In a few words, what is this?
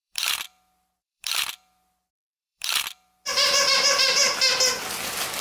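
camera shutter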